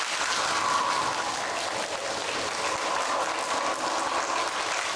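Applause: many people clapping together, a dense, steady clatter of claps.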